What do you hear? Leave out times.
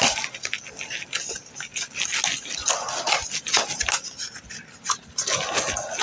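Pokémon trading cards being handled and flipped through by hand: faint papery slides of card against card with scattered light clicks.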